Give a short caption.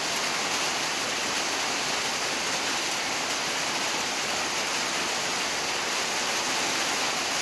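Rosogollas boiling hard in sugar syrup in a large pan on a burner: a steady rushing, bubbling hiss that does not change.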